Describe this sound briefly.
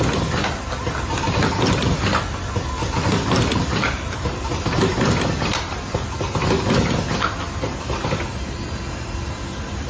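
Vertical automatic cartoning machine running: its rotary turret and forming stations clatter with many irregular clicks and knocks over a steady mechanical hum.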